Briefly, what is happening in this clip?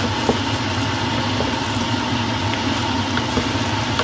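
A pan is emptied into a stainless steel pot.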